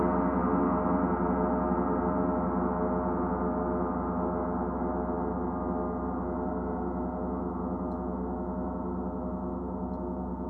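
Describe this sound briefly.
Large gong ringing on unstruck after an earlier strike: a dense cluster of steady humming tones fading slowly and evenly, the higher tones dying away first.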